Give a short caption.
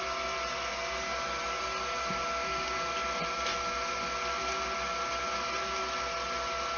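Hand-held hair dryer running steadily, a rush of air with a steady motor whine.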